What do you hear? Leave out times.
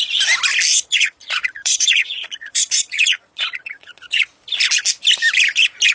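Many caged birds chirping and squawking at once: a dense, high-pitched chatter of overlapping short calls with only brief pauses.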